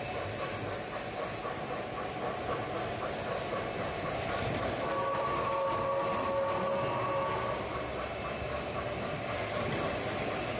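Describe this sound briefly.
Model train rolling past close by: a model Pere Marquette Berkshire steam locomotive hauling freight and passenger cars, wheels rumbling and clicking steadily over the rails.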